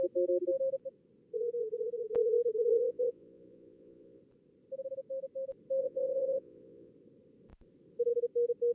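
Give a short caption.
Simulated contest Morse code (CW) from a logging program's practice mode: fast keyed tones at several different pitches between about 300 and 550 Hz, with signals sometimes overlapping, over a steady band of filtered receiver hiss.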